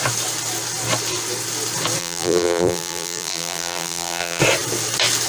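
Chicken-breast cutlets frying in a pan with a steady sizzle, under a few sharp, uneven taps of a knife cutting sauerkraut on a cutting board. A louder bump comes about halfway through.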